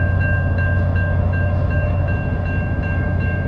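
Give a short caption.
An FL9 diesel locomotive rumbles as it pulls away through a grade crossing. Over it, the crossing signal sounds steady ringing tones that hold the same pitch throughout.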